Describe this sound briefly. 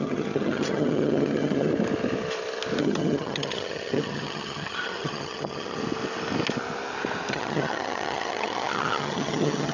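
Paramotor, the backpack propeller engine of a powered paraglider, droning as it flies in low.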